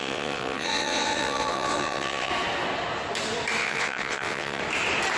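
Indistinct voices of people around an indoor swimming pool, with several sharp knocks starting about three seconds in.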